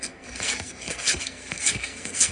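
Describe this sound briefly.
Pokémon trading cards being flipped through in the hand, one card slid behind another.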